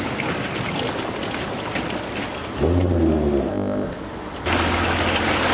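Boat trailer's wheels rolling into lake water with splashing, over a vehicle engine's steady low note. Earlier, an engine note falls in pitch about three seconds in.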